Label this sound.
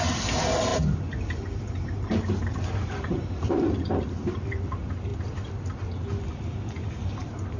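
water tap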